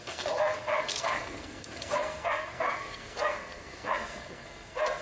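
A dog barking repeatedly, about a dozen short barks, some coming in quick runs of two to four.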